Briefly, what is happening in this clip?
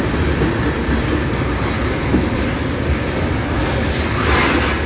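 Freight train of tank cars rolling past: a steady rumble of steel wheels on rail.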